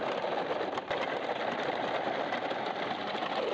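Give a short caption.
Plastic toy dump trucks rolling in a long convoy over gravel, their wheels giving a steady, loud rattling rumble.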